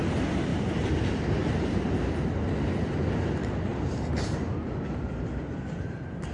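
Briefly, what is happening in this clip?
Elevated subway train passing on the el.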